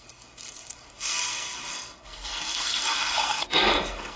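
Kitchen tap running water into a sink in two short spells, then a loud clatter near the end.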